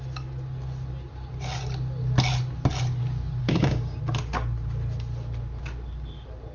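Cardstock being stuck down by hand: a string of short paper rustles, clicks and taps from running an adhesive applicator along the panel and pressing it onto the card base.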